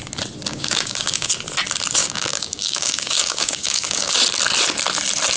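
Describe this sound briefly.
Foil trading-card pack wrapper being torn open and crinkled by hand.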